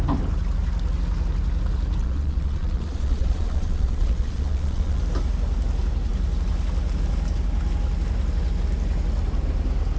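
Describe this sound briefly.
Fishing boat's engine running at idle, a steady low rumble.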